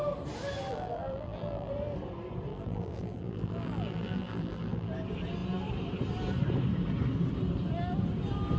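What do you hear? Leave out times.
Roller coaster train rolling along its track with a steady rumble that grows gradually louder, and riders' voices now and then over it.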